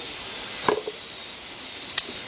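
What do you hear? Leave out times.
Pork, potatoes and vegetables sizzling on a Napoleon gas grill, a steady hiss broken by irregular sharp clicks and pops.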